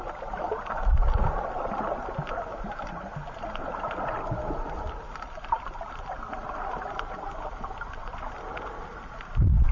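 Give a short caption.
Underwater sound picked up by a snorkeller's camera: a muffled, steady rushing hiss with faint scattered clicks, and irregular dull low thumps of water moved by the swimmer.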